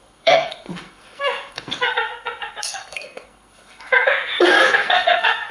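A man coughing and gagging in disgust after swallowing dog beer, in several bouts: a sudden first one under half a second in, then louder ones near the end.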